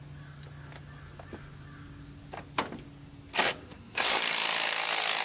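A 12-volt cordless 3/8-inch impact wrench running in a loud, steady burst that starts about two-thirds of the way in, its hammering breaking a keeper-block bolt loose. Before it there are a few sharp metal clicks.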